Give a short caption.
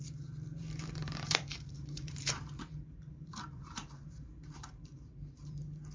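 Fingers handling the heating element of an electric bakhoor burner, working its wire leads at the terminal screws on the element plate: scattered short scratches and clicks.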